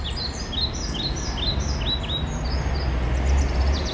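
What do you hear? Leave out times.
Wind buffeting the microphone with a low rumble, over a flock of birds calling.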